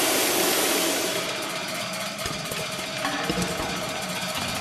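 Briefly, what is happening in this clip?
Experimental percussion on steel sound sculptures: a dense metallic rattling texture over a steady ringing tone.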